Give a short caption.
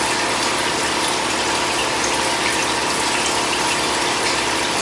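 Steady trickle and splash of circulating water in an aquarium, with a faint steady hum under it.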